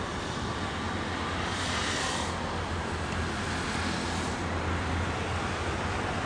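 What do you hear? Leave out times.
Road traffic on a multi-lane avenue: cars and motorcycles passing in a steady rush that grows gradually louder.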